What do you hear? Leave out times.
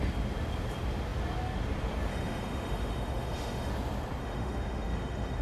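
Freight cars of a slow train rolling over the crossing with a heavy rumble.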